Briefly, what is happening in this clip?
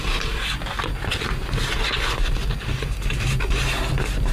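Cardstock being glued and folded by hand.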